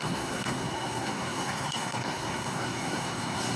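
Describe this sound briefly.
Metal spoon stirring spaghetti in sauce, clicking against a cooking pot a few times.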